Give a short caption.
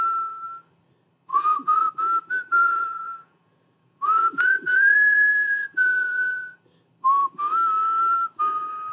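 A man whistling a tune through pursed lips in four short phrases. Each phrase is a few quick rising notes that end on a held note.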